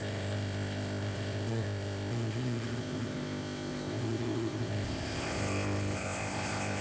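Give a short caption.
Turbocharged Dodge Ram diesel pickups at full throttle on a chassis dyno.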